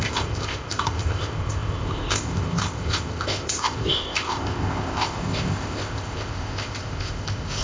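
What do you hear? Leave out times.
Mouth biting and chewing raw white radish (daikon) slices close to the microphone: a run of irregular crisp crunches.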